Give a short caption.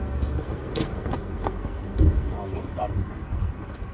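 Door of a Rover P6 being unlatched and opened.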